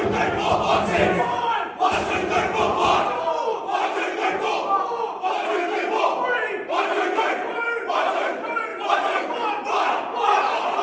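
A football team of young men shouting together in a tight huddle, a loud pre-game group chant of many voices at once that cuts off abruptly just before the end.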